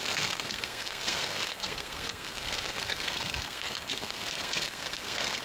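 Loose soil and stones pouring and pattering down a hand-dug earth bank as it is cut away with hoes: a steady hiss full of many small sharp clicks.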